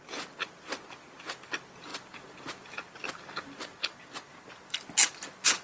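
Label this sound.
chewing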